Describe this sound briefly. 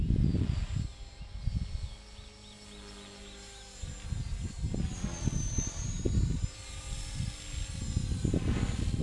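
Align T-Rex 450 Pro electric RC helicopter whining overhead as it is flown, its pitch dipping briefly a few times as the load changes. Gusts of wind rumble on the microphone.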